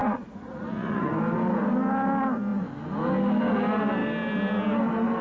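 Cattle mooing: several long, drawn-out calls one after another.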